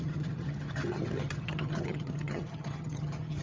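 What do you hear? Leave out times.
Several cats crunching dry kibble from a shared bowl: a scatter of small, irregular crunches and clicks over a low steady background hum.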